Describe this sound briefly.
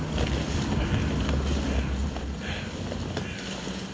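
Wind buffeting the microphone: a loud, uneven low rumble that sets in just after a brief hiss of static and slowly eases off.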